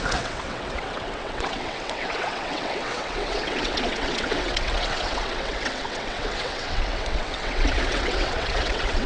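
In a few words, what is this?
river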